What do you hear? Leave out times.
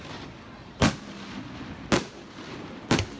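Aerial fireworks shells going off.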